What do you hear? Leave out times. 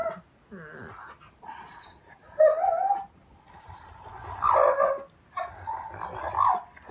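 German shorthaired pointer 'talking': a string of drawn-out vocal calls, each sliding up and down in pitch, about half a dozen with short pauses between.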